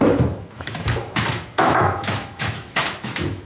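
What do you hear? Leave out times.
A string of irregular light knocks and thuds as paper and a pen are handled and set down on a wooden table.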